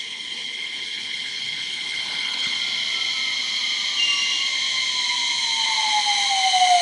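JR West 227 series electric multiple unit running along a station platform. Its motor whine falls steadily in pitch and grows louder, loudest near the end, over a steady high hum and wheel rumble on the rails. The falling whine is typical of a train braking to a stop.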